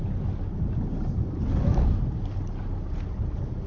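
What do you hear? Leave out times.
Wind rumbling on the microphone aboard a small open boat, over a low steady engine hum and water noise.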